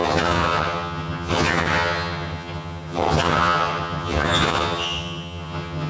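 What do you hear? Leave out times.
Squash rally: the ball is struck back and forth.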